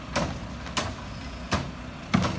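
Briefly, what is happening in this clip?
Mack front-loading garbage truck with a Curotto-Can arm working wheeled carts: a steady engine and hydraulic drone under repeated clunks and bangs as carts are gripped, tipped and set back down.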